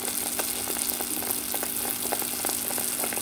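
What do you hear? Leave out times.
Dough balls for Tunisian fricassé deep-frying in hot oil in a pot: a steady sizzle full of small crackles and pops.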